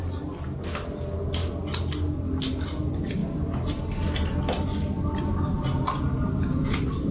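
Baby monkey chewing and biting guava: irregular small wet clicks and smacks over a steady low hum.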